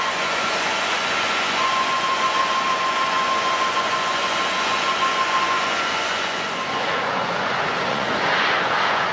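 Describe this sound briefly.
Boeing 777-200 airliner's turbofan engines running, a steady rush with high whining tones.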